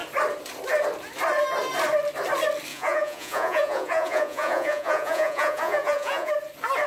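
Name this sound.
dog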